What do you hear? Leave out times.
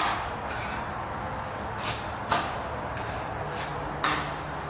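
Metal putty knife scraping filler across drywall in short, sharp swipes, about a dozen at uneven intervals.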